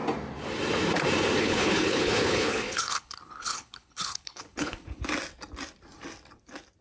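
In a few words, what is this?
fries crunching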